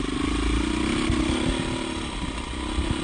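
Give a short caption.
2008 Husqvarna TXC 450 single-cylinder four-stroke dirt bike engine, heard close up, revving up and falling back over and over as it is ridden along a rough dirt trail. A few sharp knocks and clatter from the bike over bumps.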